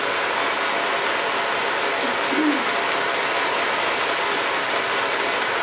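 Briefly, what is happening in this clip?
Blowtorch flame hissing steadily against the hot cylinder of a Stirling engine, with the engine's crank linkage and flywheel running.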